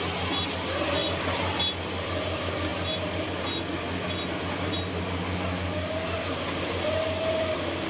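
Kubota DC-70 rice combine harvester's diesel engine running steadily as the machine starts cutting and threshing, a loud low pulsing hum. Short high beeps repeat about every half second through the first five seconds.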